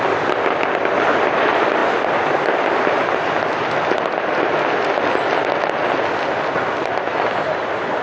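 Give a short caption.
Fireworks display: a dense, continuous crackle of bursting shells with many sharp cracks.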